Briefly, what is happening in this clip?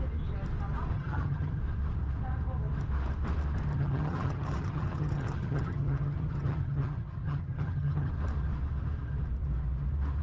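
KTM-19 (71-619KT) tram running at a steady speed, heard from inside the car: a steady low rumble of wheels on the rails and running gear, with scattered clicks.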